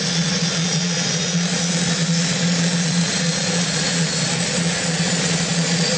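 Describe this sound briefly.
Soloy turbine engine of a Cessna Ag Husky spooling up on start, a high whine rising slowly and steadily as the propeller comes up to speed.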